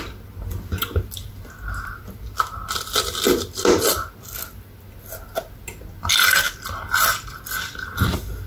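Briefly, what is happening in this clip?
Close-up chewing with several loud crunches at intervals: bites of a raw red bell pepper eaten along with fried instant noodles.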